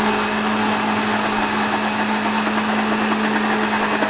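Countertop jug blender running steadily on a thick mix of chopped hazelnuts, cocoa, melted chocolate, oil and soy milk, its motor holding one even hum.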